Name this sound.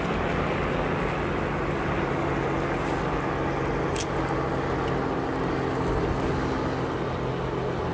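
boat engine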